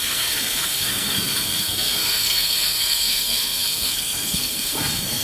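Powered peripheral reamer turning slowly against the glenoid face, preparing the bone seat for the base plate. It gives a steady, faint high hiss with no change through the stretch.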